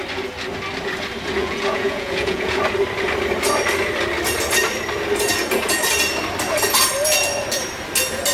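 Small steam tank locomotive and a single passenger coach rolling slowly past over a steady hum. The wheels start clicking over the rail joints and points about four seconds in and keep clicking as the coach goes by.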